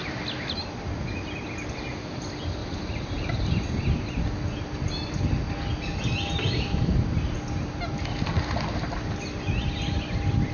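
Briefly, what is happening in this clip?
Wild birds calling.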